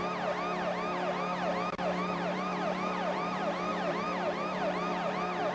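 Ice hockey goal horn: a steady low horn tone with a siren layered over it, wailing up and falling back about three times a second. The sound dips for a moment about two seconds in.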